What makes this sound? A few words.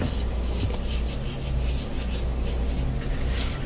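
fish handling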